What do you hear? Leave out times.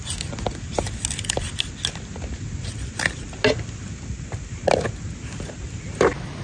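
Kitchen knife cutting up a raw whole chicken on a steel tray: irregular wet cutting and tearing through skin and joints, with scattered sharp clicks and knocks.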